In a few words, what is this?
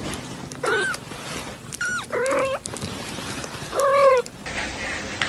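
kitten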